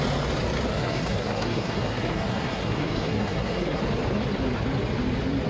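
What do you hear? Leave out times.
Ambulance vans driving off, their engines heard under a heavy, steady outdoor noise.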